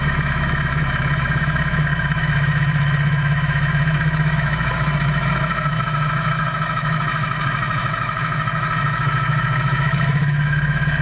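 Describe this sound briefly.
Motorcycle engine running steadily under way, heard from the bike carrying the camera.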